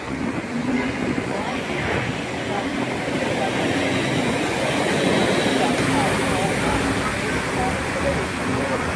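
Steady outdoor rumble of an R32 subway train moving slowly through a rail yard in the distance, blended with city background noise.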